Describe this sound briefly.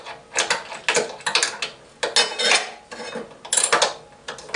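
Ratchet wrench clicking in short bursts of strokes as the band saw's drive-belt tension bolt is tightened.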